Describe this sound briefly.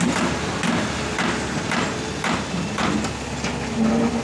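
Komatsu mini excavator's diesel engine running while it digs.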